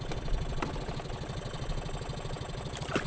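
Small tiller outboard motor running steadily at trolling speed, a low even throb, with a couple of faint light knocks.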